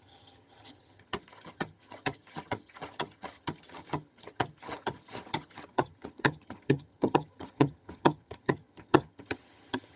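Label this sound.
hoe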